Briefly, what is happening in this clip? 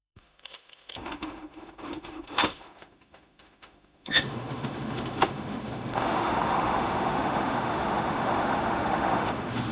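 Home-built Gingery metal lathe running steadily, its belt-and-step-pulley drive turning while a lathe tool cuts a steel cone-point centre, with the noise swelling a little from time to time.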